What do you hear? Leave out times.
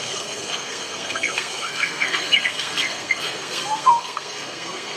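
Short bird-like chirps, some in quick clusters of two or three, over a steady background of hall murmur and hum.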